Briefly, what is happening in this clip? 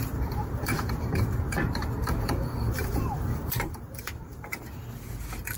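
A new steel-backed brake pad clicking and clinking against the front brake caliper carrier of a BMW E90 as it is worked into place, in many short irregular metallic taps with a few brief rings. A steady low hum runs underneath.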